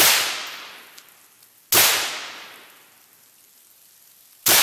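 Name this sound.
gunshot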